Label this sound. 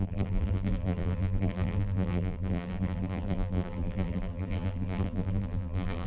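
wind noise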